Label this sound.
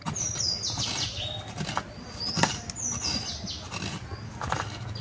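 coconut grater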